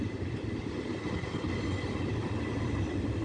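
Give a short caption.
Electric-locomotive-hauled regional passenger train running past on the platform track: a steady rumble of wheels on rail with some clickety-clack.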